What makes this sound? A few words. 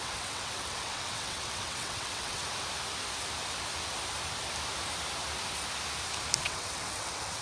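rustling leaves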